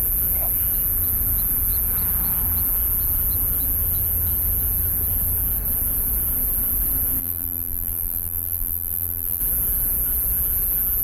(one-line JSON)
{"title": "北投區豐年里, Taipei City - Environmental sounds", "date": "2014-03-18 18:59:00", "description": "Traffic Sound, Environmental Noise\nBinaural recordings", "latitude": "25.13", "longitude": "121.49", "timezone": "Asia/Taipei"}